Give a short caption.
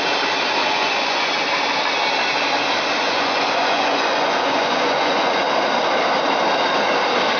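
Freight train of empty flat wagons passing at speed close by: a steady rush of steel wheels on the rails.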